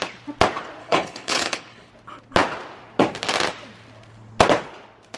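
Aerial fireworks bursting overhead. Three sharp bangs come about two seconds apart, each followed by a smaller bang and a spray of crackling.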